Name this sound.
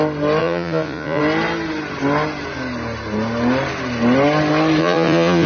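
car engine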